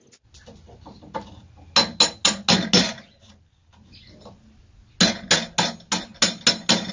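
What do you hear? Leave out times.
Cordless drill running in short bursts, drilling and driving screws into pine boards. The later, louder bursts come with a rapid, even clicking.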